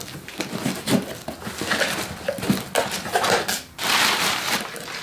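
Scrapes, clicks and rips as the packing tape on a cardboard box is slit and the flaps pulled open. From about three and a half seconds in, a steady crinkling of crumpled brown kraft packing paper.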